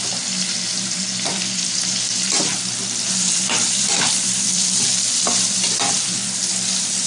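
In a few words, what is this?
frying pan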